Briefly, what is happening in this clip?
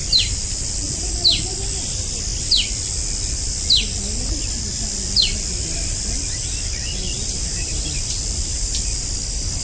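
Steady high-pitched insect chorus in the open air.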